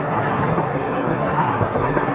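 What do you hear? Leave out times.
Steady rush of wind buffeting the microphone over the road and motor noise of a small open vehicle riding along a highway, with a low hum underneath.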